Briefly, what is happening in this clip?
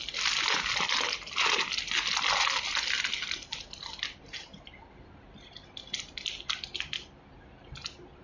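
Thin clear plastic bag crinkling and rustling as hands work it open.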